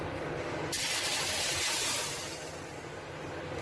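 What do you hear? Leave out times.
Freshly washed homemade butter dropped into a preheated steel kadhai, sizzling and frothing as its water hits the hot metal.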